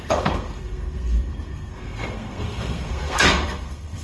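Rubber squeegee drawn over wet window glass in quiet strokes, clearing off the slip solution, then a short sharp knock about three and a half seconds in.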